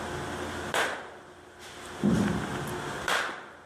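Two sharp cracks of an Easton baseball bat hitting balls, about two and a half seconds apart, each ringing briefly as it fades.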